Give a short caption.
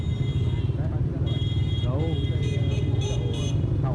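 Street traffic with motorbike engines running as a steady low rumble.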